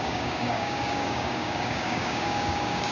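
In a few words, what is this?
model train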